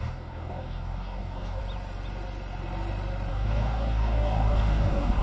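Diesel engine of a JCB backhoe loader running under load as the loader works the soil heap, growing louder a little past halfway. A few short high chirps sound over it in the first half.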